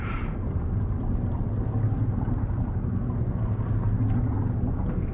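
Steady low rumble and hiss of wind and water around a small boat drifting on open sea, with a single faint click near the end.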